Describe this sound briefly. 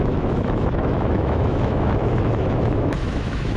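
Steady low rumble of a moving vehicle with wind buffeting the microphone.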